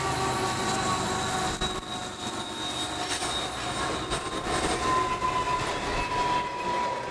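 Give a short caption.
Long CSX coal train of hopper cars rolling past on curved track, steady rumble and clatter of the wheels.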